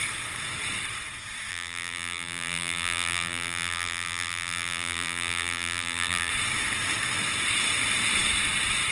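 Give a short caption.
Skis sliding and scraping over groomed spring snow.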